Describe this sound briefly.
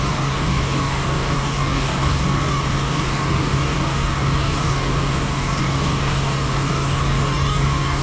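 Helicopter in flight: steady, unchanging engine and rotor noise with a constant low hum and a fainter higher tone above it.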